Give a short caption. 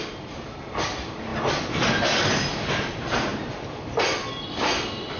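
Container wagons of a freight train rolling past.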